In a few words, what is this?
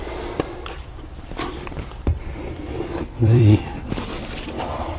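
handling noise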